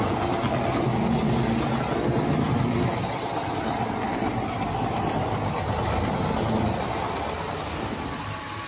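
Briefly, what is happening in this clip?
Lionel O-scale Santa Fe diesel locomotive running along model railroad track.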